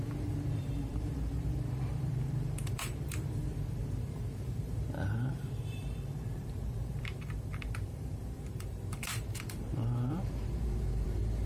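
Two sharp plastic clicks about six seconds apart, with a few fainter ticks between: TTC Tiger mechanical keyboard switches being pressed into a hot-swap keyboard's sockets. A steady low rumble runs underneath.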